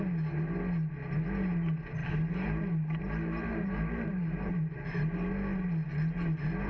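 Can-Am off-road vehicle's engine heard from on board, its revs rising and falling in repeated surges about once a second as it is driven through soft sand.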